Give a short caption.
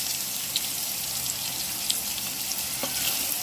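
Pork pieces sizzling in oil with onion and garlic in an aluminium pot, the sizzle slowly dying down. A plastic ladle stirs the pork.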